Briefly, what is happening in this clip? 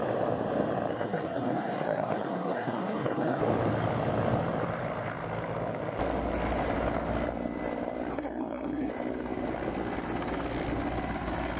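Mil Mi-8T helicopter in low flight: its main rotor beating over the steady run of its twin Klimov TV2-117 turboshaft engines, with a steady high tone.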